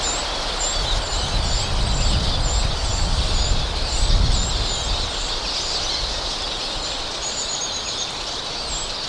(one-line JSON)
{"title": "Sasiono, forest path towards the sea - sparrows gathering", "date": "2015-08-17 11:14:00", "description": "hundreds of sparrows chirping and pacing around the trees. i have never seen them in those woods so it was a very unusual event. they flew away a bit when i approached but still were very active.", "latitude": "54.79", "longitude": "17.74", "altitude": "12", "timezone": "Europe/Warsaw"}